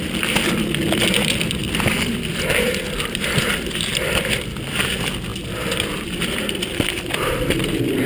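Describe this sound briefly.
Footsteps and dog paws on the loose stones of a rocky mountain path: irregular crunches and clicks over a steady rustle.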